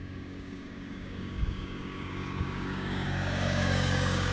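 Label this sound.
engine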